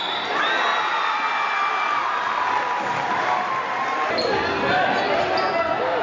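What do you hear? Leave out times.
Basketball game sound in a gymnasium: a basketball bouncing on the hardwood, short squeaks, and a continuous hubbub of crowd voices with some clapping.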